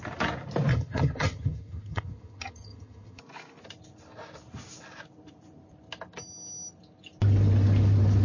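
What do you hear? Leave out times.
Knocks and rattles from the dishwasher's wire racks.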